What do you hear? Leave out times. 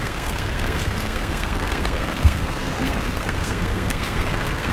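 Steady rain falling.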